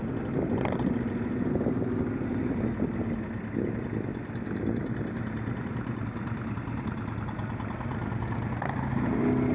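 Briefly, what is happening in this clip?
Several motorcycle engines idling and pulling away at low speed in a group, including the camera bike's own engine. The engine note rises and falls with the throttle, and three sharp clicks come through along the way.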